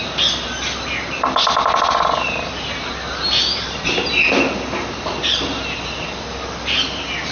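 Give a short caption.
Small birds chirping and calling on and off over a steady outdoor hiss.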